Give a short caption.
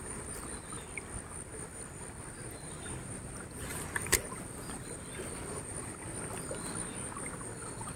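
Shallow stream water sloshing and splashing around a landing net while a small tilapia is handled and let go.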